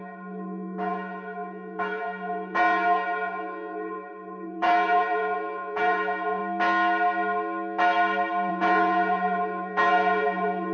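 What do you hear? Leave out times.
Two bronze church bells, tuned f' and as', swinging and ringing together in a full peal, recorded up in the bell tower.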